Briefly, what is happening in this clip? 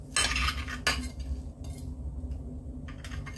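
Kitchen knife slicing through a pan-fried egg sandwich on a ceramic plate.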